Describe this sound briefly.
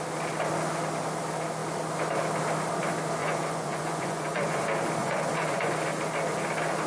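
Steady rain heard through a closed window, muffled, with scattered drops ticking against the glass and a constant low hum underneath.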